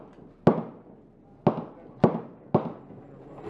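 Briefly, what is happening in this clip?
Gunshots from a Glock 30 pistol converted to 10mm Auto with a Storm Lake barrel.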